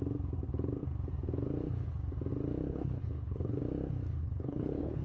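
Yamaha R15 v2's single-cylinder four-stroke engine running at a fast, even beat, with five short louder surges, about one a second.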